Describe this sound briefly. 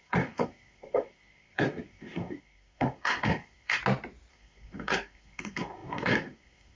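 Makeup items set down and slotted into a bamboo organizer on a desk: a run of light clicks and taps of plastic tubes and brushes on wood.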